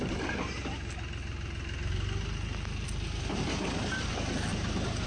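Diesel tractor engine running steadily. About one and a half seconds in it gets louder and its note changes.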